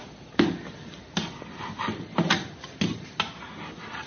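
Irregular sharp knocks and clicks, about half a dozen in four seconds, from hands working with a tool on something at ground level.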